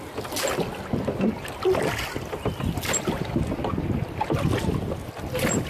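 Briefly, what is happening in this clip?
Rowboat being rowed.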